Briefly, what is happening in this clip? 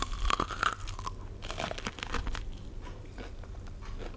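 Close-miked eating of steamed corn on the cob: repeated bites pulling kernels off the cob with small crisp pops, and wet chewing, at an irregular pace over a steady low hum.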